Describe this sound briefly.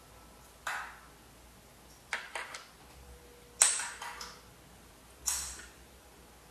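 Hard plastic clicks and knocks as a Baofeng UV-5R's battery pack is fitted and slid onto the radio body.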